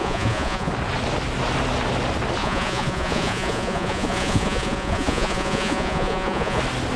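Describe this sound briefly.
Heavy wind buffeting the microphone aboard a small boat, with water noise and the steady low drone of the boat's engine.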